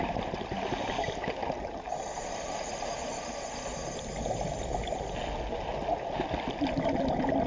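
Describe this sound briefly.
Scuba diver breathing through a regulator, heard underwater through a camera housing.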